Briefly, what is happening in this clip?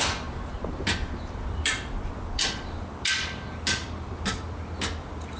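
A small metal shovel digging into hard ground.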